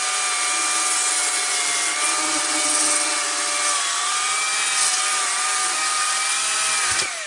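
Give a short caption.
Oregon CS1500 18-inch electric chainsaw cutting through a log: a steady motor whine whose pitch sags slightly as the chain bites.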